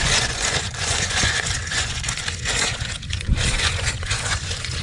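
Continuous crinkling and rustling as hands press wet mud and a plastic sheet into a rice-paddy bund, with irregular small crackles.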